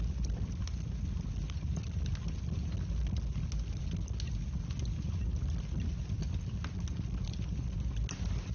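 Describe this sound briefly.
Small wood fire crackling: scattered faint pops and snaps over a low rumble.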